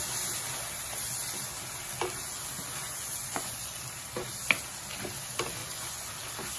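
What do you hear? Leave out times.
Shrimp sizzling in garlic butter in a nonstick frying pan, a steady hiss, with scattered sharp clicks as a wooden spatula and tongs turn them against the pan.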